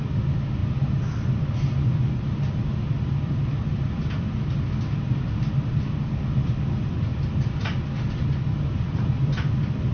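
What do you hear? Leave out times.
CFL regional express train running, heard from inside the carriage.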